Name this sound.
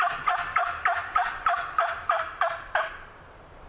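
turkey call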